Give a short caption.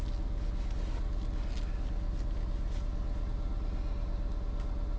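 Chevrolet rollback tow truck's engine idling steadily, heard from inside the cab; it has just been started and is idling while its oil pressure comes up.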